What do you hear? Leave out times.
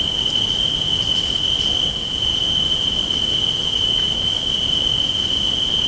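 Crickets trilling steadily in a continuous high-pitched chorus at night, with a few faint ticks.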